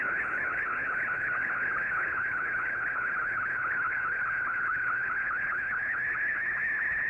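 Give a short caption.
Shortwave Radiogram digital-mode broadcast received on 15770 kHz through an Icom IC-R8600.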